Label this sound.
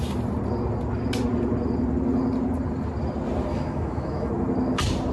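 bow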